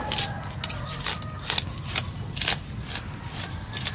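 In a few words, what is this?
clicks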